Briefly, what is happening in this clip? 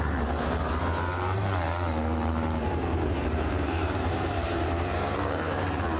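Engines of small dirt-track race buggies running hard on the circuit, several at once, their pitch rising and falling as they accelerate and lift off through the corners.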